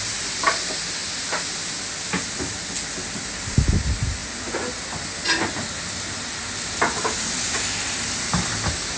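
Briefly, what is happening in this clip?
Beef steaks sizzling and frying on hot iron sizzle plates over gas burners, with butter melting on top.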